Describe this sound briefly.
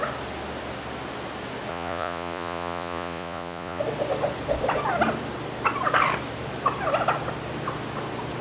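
Domestic hens clucking.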